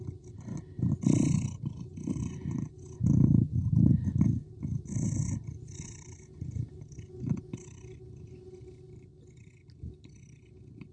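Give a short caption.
Two domestic cats play-fighting.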